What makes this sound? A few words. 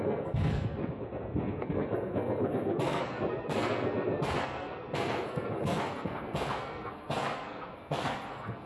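fireworks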